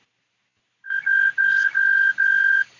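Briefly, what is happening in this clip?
Desktop 3D printer's stepper motors whining at one steady high pitch during each move.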